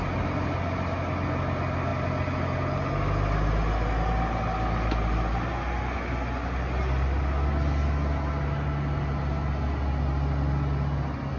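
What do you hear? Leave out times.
Case IH MX240 tractor's 227 hp diesel engine running steadily as the tractor drives.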